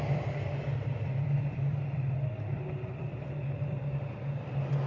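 A steady low rumble and hum, like a motor vehicle engine running.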